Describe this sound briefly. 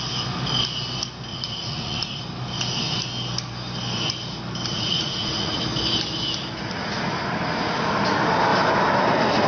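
Road traffic passing close by.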